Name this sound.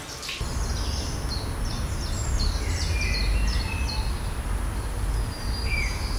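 birds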